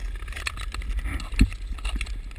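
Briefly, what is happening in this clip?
Ice skate blades gliding and scraping on natural canal ice, over a low wind rumble on the microphone.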